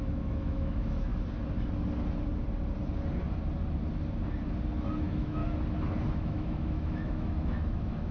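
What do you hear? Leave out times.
Interior of a moving electric commuter train: the steady rumble of wheels and running gear on the track, with a steady hum running under it and a few faint rattles.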